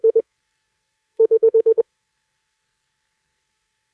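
Morse sidetone keyed by a Begali Intrepid semi-automatic bug's dot pendulum: two quick runs of dots in a steady mid-pitched beep, about five and then about seven at some ten dots a second. Each run stops cleanly, the dot damper absorbing the pendulum's leftover swing.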